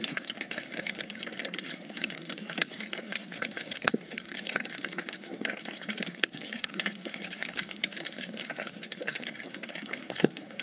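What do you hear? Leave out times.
Underwater crackling: a dense, irregular run of sharp clicks over a steady hiss, the reef crackle of snapping shrimp on a rocky seabed, picked up through a camera's underwater housing.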